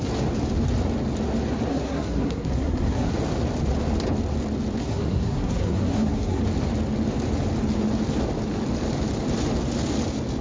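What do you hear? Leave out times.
Heavy rain pelting the windscreen and roof of a car, heard from inside, over a steady low rumble of the car driving on the wet road.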